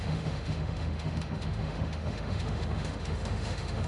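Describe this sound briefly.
Old narrow-gauge forestry-railway diesel locomotive engine idling steadily, heard close up from its hood, with a deep, even hum. The old engine is warming up.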